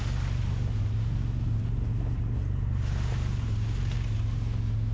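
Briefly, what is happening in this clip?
Can-Am side-by-side's engine running steadily at a low drone while driving along a brushy trail, with a few swells of rushing noise as it goes.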